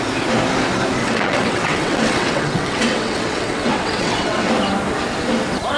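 Outdoor neighbourhood ambience: a steady background hiss with faint distant sounds, broken by one sharp knock about one and a half seconds in and a couple of smaller ticks.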